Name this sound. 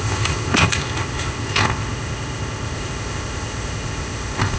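glove compartment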